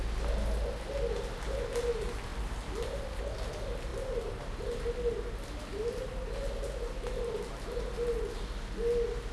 Light rain in a city backyard
Recorded from balcony of an old house in a city. Rain is dripping from the trees in the backyard.
Recorded in Basel, Switzerland.